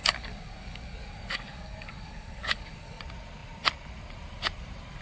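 Six short, sharp clicks about a second apart, from fingers working a small box of matchbox firecrackers.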